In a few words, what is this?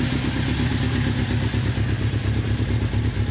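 motorcycle engine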